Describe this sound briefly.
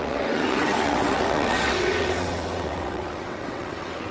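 Road traffic.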